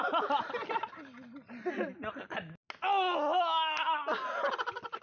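A man laughing heartily in long vocal bursts, breaking into a quick run of short laugh pulses near the end.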